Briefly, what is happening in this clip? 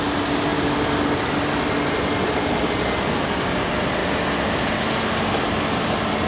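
Steady machine hum and hiss.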